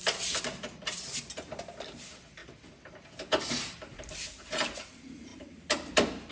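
Screwdriver and hands working screws out of the sheet-metal PCB cover of an inverter split AC's outdoor unit: a handful of separate clicks and short metallic scrapes, the loudest about five and a half seconds in.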